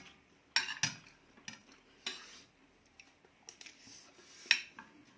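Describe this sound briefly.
Metal spoons and forks scraping and clinking against ceramic dinner plates as two people eat, in an irregular run of short strokes.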